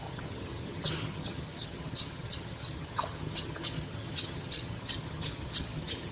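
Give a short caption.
Hands massaging an oiled face.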